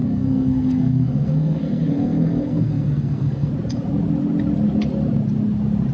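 A steady low rumble with a shifting hum runs throughout, the loudest sound. Over it come a few light clicks as folded tripod legs are handled.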